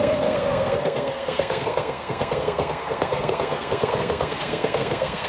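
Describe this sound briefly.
Electric-hauled passenger train passing close at speed, its coach wheels clattering rapidly over the rails.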